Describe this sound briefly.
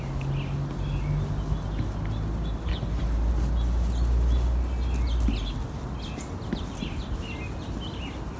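Birds chirping.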